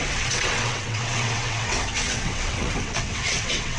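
Scattered rustles, scrapes and light knocks of packaging being handled as a boxed folding table is unwrapped, over a steady low hum.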